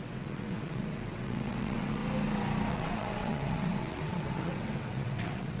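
A motor engine running with a steady low hum, growing louder toward the middle and easing off near the end.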